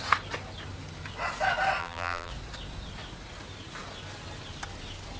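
A rooster crowing once, about a second long, starting just over a second in. It follows a few sharp clicks at the very start.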